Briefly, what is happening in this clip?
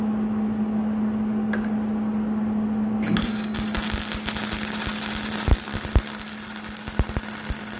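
Steady hum of the MIG welder's cooling fan, which spins up just before the sound begins.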